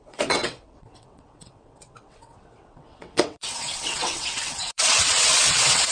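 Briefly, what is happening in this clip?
Shredded vegetables sizzling in hot oil in a wok as they are stir-fried.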